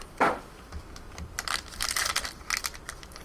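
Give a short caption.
Foil trading-card pack wrappers being torn open and crinkled by hand, in irregular rustling bursts with a few sharper crackles.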